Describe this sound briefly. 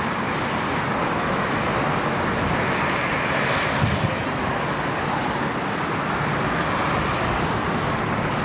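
Steady freeway traffic noise.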